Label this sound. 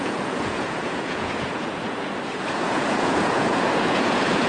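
ocean waves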